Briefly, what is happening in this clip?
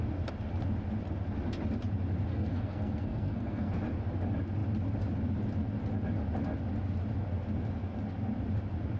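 Passenger train running along the track, heard from on board: a steady low rumble of wheels on rail with a few scattered clicks.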